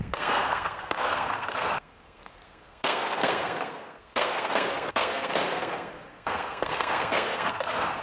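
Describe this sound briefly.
Gunfire.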